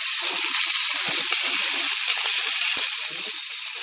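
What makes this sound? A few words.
frying food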